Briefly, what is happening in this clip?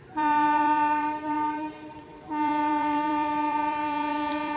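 Horn of an approaching EMU local train sounding in one steady pitch.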